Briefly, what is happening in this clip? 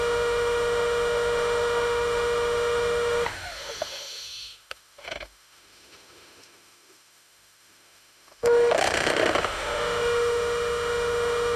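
Electric motor of an underwater scooter (diver propulsion vehicle) whining at a steady pitch, cutting out and starting up again several times with near-silent gaps between. A short, loud rushing burst comes just before the motor starts for the last time.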